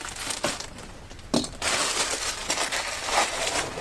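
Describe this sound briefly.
Paper rustling and soft knocks as books are lifted, shifted on a pile and their pages leafed through, in irregular bursts with small clicks.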